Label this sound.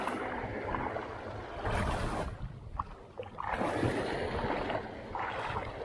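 waves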